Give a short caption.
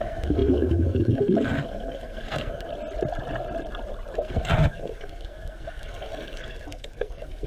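Underwater ambience picked up by a camera filming on the seabed: a steady low rumble of moving water with scattered small clicks.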